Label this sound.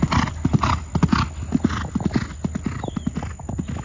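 horse hooves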